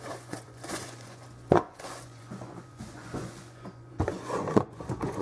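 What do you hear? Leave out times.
Plastic wrapping and cardboard crinkling and rustling as a sealed box of trading cards is opened and its foil packs are handled, with a few sharp clicks along the way.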